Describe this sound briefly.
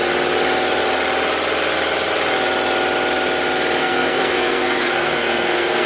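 Ford Mondeo Mk3's two-litre common-rail diesel engine idling steadily just after starting.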